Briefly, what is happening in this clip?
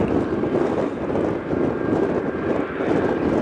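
Boeing 737-800's twin CFM56-7B turbofan engines running at takeoff power as the jet starts its takeoff roll.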